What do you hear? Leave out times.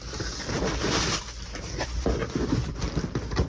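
Cardboard shipping box being handled and opened by hand: irregular knocks, scrapes and rustles of cardboard flaps, with some tearing and crinkling.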